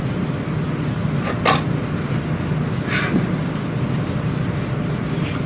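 A towel wiping back and forth over a chemical-resistant laminate countertop, a steady rubbing hiss, scrubbing spilled resin off the work surface. There is a short knock about one and a half seconds in.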